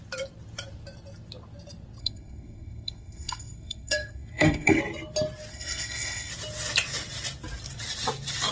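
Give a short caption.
Close-miked table sounds from eating a seafood boil.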